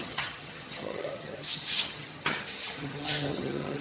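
The chair's writing tablet being swung on its pivot arm: a few sharp clicks and short scraping rustles, the loudest click about two and a half seconds in.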